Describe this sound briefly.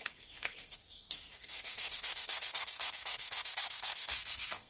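Hand sanding: a folded piece of sandpaper rubbed over a small metal pocket-knife part.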